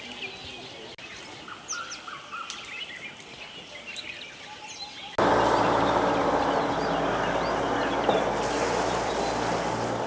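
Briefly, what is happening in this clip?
Small birds chirping over a quiet outdoor background.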